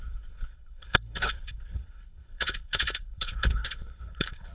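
Airsoft guns firing a string of single shots and short rapid bursts at close range, with a sharp crack about a second in.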